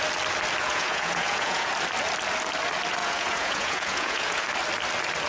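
Concert hall audience applauding: dense, steady clapping from many hands.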